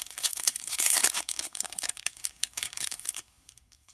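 Foil wrapper of a 2019 Bowman baseball card pack being torn open and crinkled, a fast irregular crackling that stops about three seconds in.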